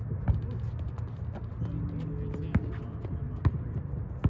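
Basketball bouncing: four sharp bounces, the last three a little under a second apart, the loudest about halfway through.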